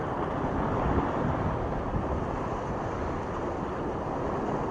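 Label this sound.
waves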